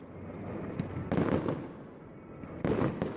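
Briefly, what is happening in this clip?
Fireworks display.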